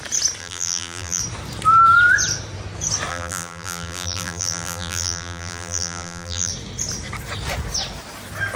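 A small bird chirps over and over, short high notes about twice a second. About one and a half seconds in, a German shepherd puppy gives one short rising whine, the loudest sound.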